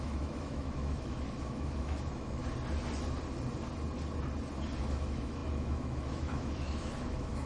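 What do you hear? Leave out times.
Steady low hum of room noise.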